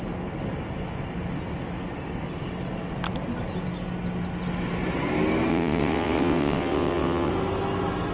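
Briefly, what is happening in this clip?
A steady low hum.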